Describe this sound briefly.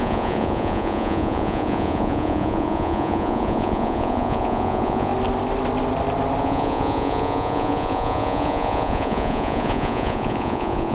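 SK Modified race car's carbureted small-block V8 heard onboard at racing speed.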